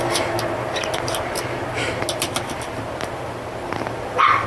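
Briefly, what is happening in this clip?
Small dog behind a glass door whimpering faintly.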